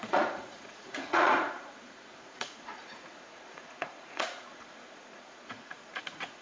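Knocks, bumps and clicks from a baby monkey climbing on a refrigerator and pulling its door open. Two louder thuds come about a half and one and a half seconds in, two sharp clicks near the middle, and lighter ticks after.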